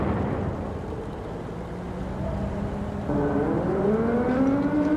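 A rumbling noise dies away, then about three seconds in an air-raid siren winds up, its pitch rising and levelling off.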